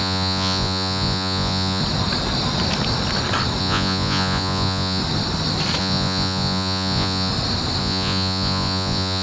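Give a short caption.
Crickets chirping steadily in a high, pulsing chorus, with a few faint taps and rustles from hands making lettuce wraps of raw fish.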